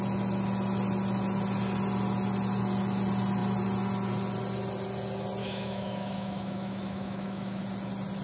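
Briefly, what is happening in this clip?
Schaefer Model-10 capsule filling machine's motor and vacuum running with a steady hum and hiss.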